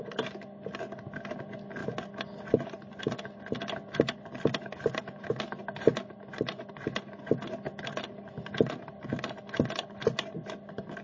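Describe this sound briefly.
Water pump pliers undoing a rusty fixing nut on a basin mixer tap's threaded stud: rapid, irregular metallic clicks and scrapes as the jaws grip, turn and regrip.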